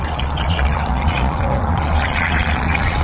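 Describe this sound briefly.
Cold water poured in a steady trickle onto raw chicken pieces in their vinegar, salt and soy-sauce marinade.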